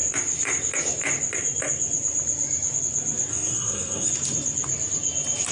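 Steady high chirring of a cricket, with a quick run of about seven sharp clicks, roughly three a second, that stops about one and a half seconds in: an Alexandrine parakeet's beak biting at a piece of fruit held out by hand.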